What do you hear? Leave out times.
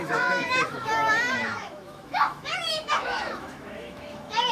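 Young children's high-pitched, excited voices: calls and exclamations with no clear words, coming in a few spells with short pauses between.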